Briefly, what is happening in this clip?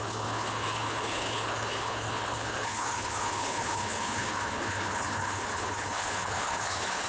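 Airbrush spraying paint.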